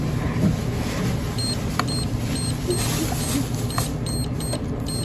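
Card-terminal keypad beeping: a short high beep for each key as a mobile phone number is entered, about ten beeps in quick runs, over steady checkout background hum. A few sharp clicks come between them.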